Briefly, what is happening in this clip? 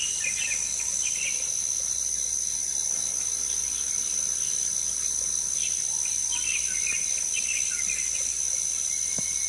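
Steady high-pitched insect drone with short, high bird chirps and brief whistles coming and going.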